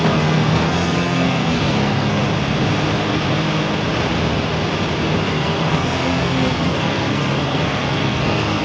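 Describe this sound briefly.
TurboTorch Extreme air-acetylene brazing torch burning with a steady hiss, heating a copper refrigerant line joint on a newly set compressor to braze it in.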